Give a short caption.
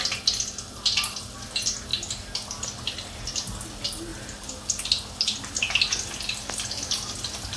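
Vegetable samosas deep-frying in hot oil in a wok.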